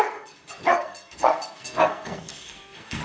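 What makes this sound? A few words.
dog bark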